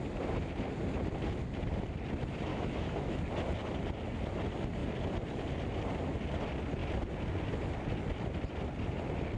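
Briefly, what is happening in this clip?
Steady wind rush and road noise from a Lincoln Mark VIII cruising along a road, picked up by a camera mounted on the outside of the hood, with the wind hitting the microphone directly.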